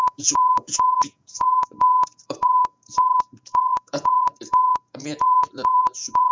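Censor bleeps: a steady, high single-pitched beep repeated about twice a second, each beep about a quarter second long, cutting over a person's speech so that only short fragments of talk come through between the beeps.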